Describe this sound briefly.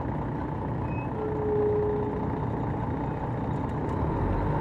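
Detroit Diesel Series 60 engine of a 2002 MCI D4000 coach heard from inside the cabin at the back of the bus.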